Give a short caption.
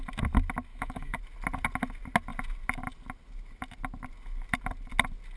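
Loose GoPro camera mount rattling continuously on a mountain bike riding down a gravel trail, with a few sharper, louder knocks.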